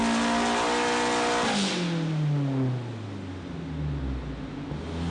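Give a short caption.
Turbocharged Nissan S13 Silvia engine with a straight-piped exhaust on a chassis dyno: it idles briefly.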